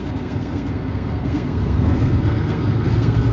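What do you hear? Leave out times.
Diesel engine of a Mercedes-Benz Citaro C2 G articulated bus with a Voith automatic transmission, pulling under acceleration.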